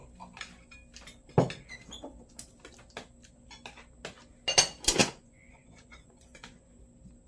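Spoons and forks clinking and scraping on plates and bowls while eating, a scatter of small clicks with a few sharper clinks about one and a half seconds in and again about four and a half seconds in.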